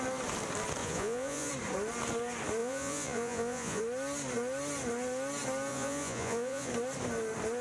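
Lynx RS snocross racing snowmobile's two-stroke engine at full race pace, its revs rising and falling more than once a second as the throttle is worked over the bumps of the track, over a high hiss.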